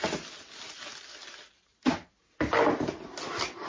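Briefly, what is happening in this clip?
Tissue paper and clear plastic wrapping rustling and crinkling in irregular bursts as they are handled and pulled from a cardboard shoe box, with a few sharp knocks.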